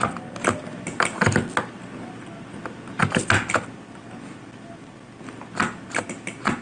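Computer mouse and keyboard clicking: about a dozen sharp, irregular clicks, some in quick little clusters, over a quiet room background.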